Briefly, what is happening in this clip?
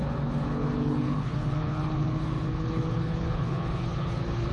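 BMW M2 Competition's 3.0-litre twin-turbo inline-six pulling at full throttle, the revs climbing through each gear and dropping sharply at quick upshifts of its seven-speed dual-clutch gearbox. Two runs.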